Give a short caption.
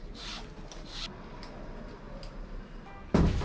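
Knocks and clunks of a dirt bike being handled inside a van's cargo area.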